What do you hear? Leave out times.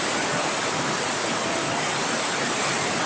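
Heavy rain pouring down in strong wind: a loud, steady rush of water.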